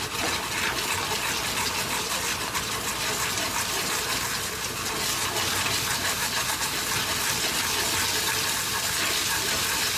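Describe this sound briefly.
Beaten egg sizzling in a frying pan on medium heat while it is stirred with chopsticks and sets into scrambled egg, with light scraping and taps of the chopsticks on the pan. The sizzle grows slowly louder.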